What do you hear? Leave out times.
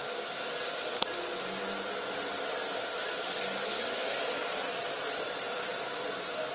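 Steady background hiss with a faint hum, and a few small clicks from a camera tripod being handled and adjusted.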